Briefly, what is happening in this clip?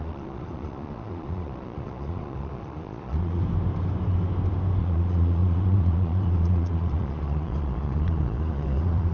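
Steady engine and road rumble heard inside a moving car's cabin, on snow-covered roads.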